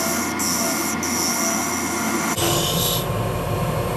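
Lathe running while a hand tool turns down an ebonite rod: a steady whirr with a hiss over it. About two and a half seconds in the sound changes abruptly to a lower rumble.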